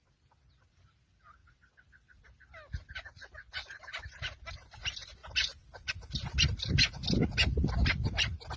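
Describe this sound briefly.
Chukar partridges at a trap.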